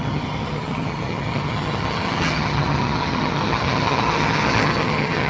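Helicopter running on the ground with its rotor turning, a steady engine and rotor noise with a faint whine, and a truck engine passing close by, getting a little louder from about the middle.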